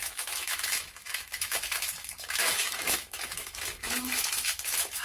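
Small plastic accessory bag crinkling and crackling as it is handled and torn open by hand, with one sharper, louder crackle about two and a half seconds in.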